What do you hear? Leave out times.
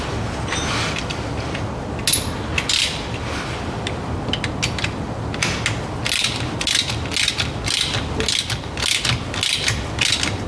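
Ratchet wrench on an extension tightening the oil level plug of a Land Rover Discovery 3 rear differential after refilling.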